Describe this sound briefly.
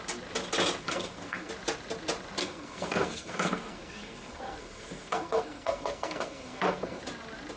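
Irregular light taps and clicks of a watercolour brush dabbing paint onto paper and working against the palette. The taps come in small clusters with short gaps between them.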